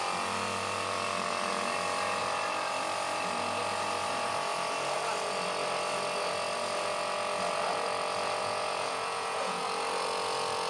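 Air-compressor-fed paint spray gun spraying paint: a steady motor hum with hissing air, unbroken at an even level.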